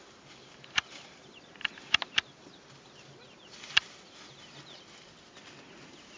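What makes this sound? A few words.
clicks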